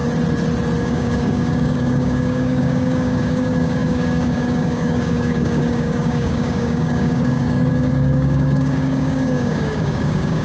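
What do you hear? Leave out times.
Inside a Volgabus 5270G2 city bus under way: its compressed-natural-gas Yuchai engine and drivetrain run with a low rumble and a whine that climbs slowly in pitch as the bus gathers speed.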